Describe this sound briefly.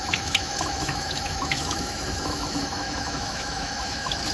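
Kitchen tap running in a steady stream into a sink as duck eggs are rubbed clean by hand under it, with scattered small ticks and splashes.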